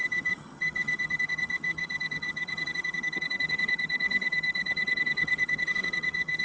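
Metal detector beeping continuously in rapid, even pulses of one high tone, signalling metal close to the coil; it breaks off briefly about half a second in, then carries on.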